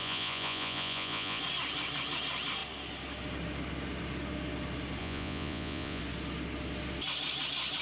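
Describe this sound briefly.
Excavator diesel engine turning over on its starter with a steady drone, pushing fuel through the newly fitted injection pump to bleed the injector lines.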